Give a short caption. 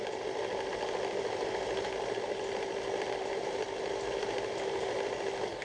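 Electric mini food chopper running steadily with a constant hum, its blade whirling onions into a paste.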